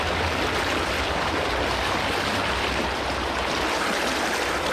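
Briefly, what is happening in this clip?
Big Thompson River rushing steadily.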